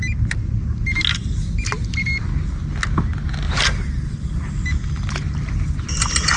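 Fishing rod and reel in use: scattered light clicks and ticks. Near the end comes a loud rushing whir from the reel as line pays out on a cast, over a low steady rumble.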